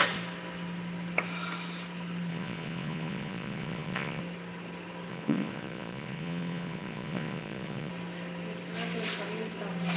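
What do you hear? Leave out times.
A steady low kitchen machine hum, with scattered sharp clicks and knocks as a cupboard is opened and a spice jar is handled.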